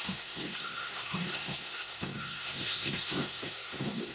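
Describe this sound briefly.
Browned goat meat sizzling in a hot stainless steel pot.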